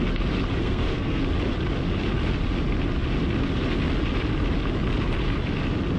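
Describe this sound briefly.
Steady wind noise buffeting the microphone of a camera on a fast-moving bicycle, with the rolling rumble of the tyres on a gravel trail.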